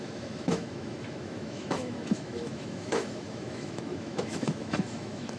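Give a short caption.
Irregular sharp knocks and thuds of objects being handled and set down, about eight in all.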